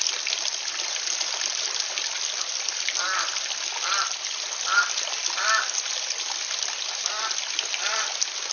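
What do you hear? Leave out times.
Steady trickle of water in a garden pond, with ducks quacking.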